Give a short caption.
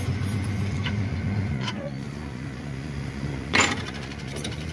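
Mercedes-Benz Econic garbage truck's diesel engine running.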